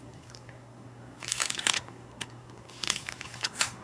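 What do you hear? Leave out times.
Paper pages rustling and crinkling in short bursts as a Bible is leafed through, three clusters of crackles over a faint steady hum.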